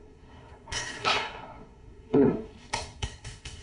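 Kitchen utensils knocking and clinking against a glass mixing bowl of cake batter: a few separate knocks, a heavier thump about halfway, then a quick run of about five light clicks near the end.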